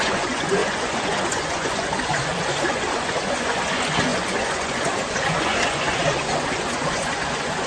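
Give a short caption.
Creek water flowing and rippling over rocks, a steady rushing hiss.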